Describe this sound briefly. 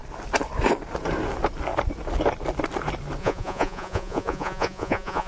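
Close-miked eating of spicy Chinese food: a string of irregular chewing, biting and wet mouth sounds, with utensils scraping.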